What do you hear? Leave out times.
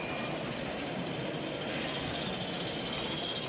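Small live-steam garden-railway locomotive and its train on the layout: a steady hiss and rumble of the running train over the track.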